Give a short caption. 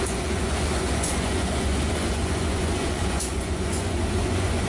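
Diesel train engine running steadily, a low rumble with a held tone that does not change in pitch. Scattered sharp clicks sound over it.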